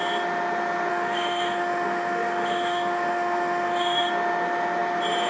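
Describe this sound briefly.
Tool and cutter grinder running with its dust-extraction vacuum: a steady mechanical hum with several held tones.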